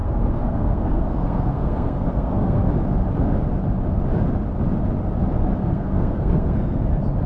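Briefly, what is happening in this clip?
Motorcycle cruising steadily at expressway speed: an even engine hum mixed with wind and road noise.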